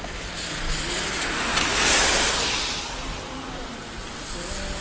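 A car passing close by: its tyre and engine noise swells up and fades away about two seconds in, over a steady low rumble.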